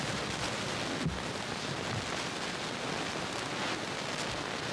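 Steady din of a bowling alley, a even rushing noise of balls rolling and machinery on the lanes, with a single low thump about a second in.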